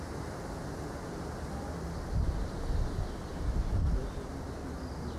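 Outdoor woodland ambience: a steady hiss of air, with a couple of low gusts of wind buffeting the microphone about halfway through. A faint high buzz starts near the end.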